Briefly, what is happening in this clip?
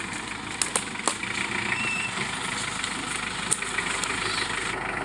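Mitsubishi Pajero engine running at low revs as the 4x4 crawls over rocks.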